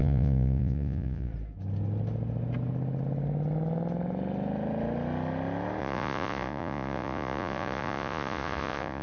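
Mercedes-AMG M156 naturally aspirated V8 of a 2007 CLK63 AMG flaring loudly as it starts and settling back. Then, on the move, the engine and exhaust rise steadily in pitch under acceleration, drop briefly at an upshift about two-thirds of the way through and climb again, cutting off near the end.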